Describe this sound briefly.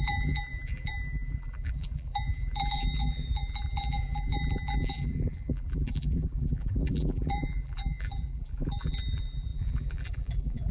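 Cowbells on the collars of young calves clanking irregularly as the calves graze and shift.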